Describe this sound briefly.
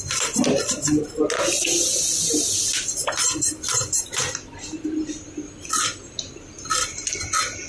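Irregular clicks and light clatter of freshwater pond snail shells being handled, knocking against each other and a steel bowl.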